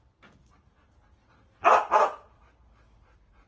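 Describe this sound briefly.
Siberian husky barking up at birds it is hunting: about a dozen short barks, in ones, twos and threes, with pauses between them.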